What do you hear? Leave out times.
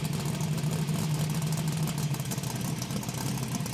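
Twin-turbo Camaro's Proline 481X V8 running.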